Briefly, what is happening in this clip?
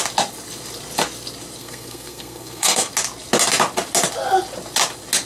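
Jiffy Pop popcorn popping inside its foil-covered pan on the stove: a few scattered sharp pops.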